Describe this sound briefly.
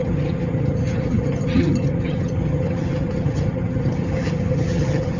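A cat crunching dry kibble from a ceramic bowl: irregular small crunches and clinks of the food against the bowl, over a steady low hum in the room.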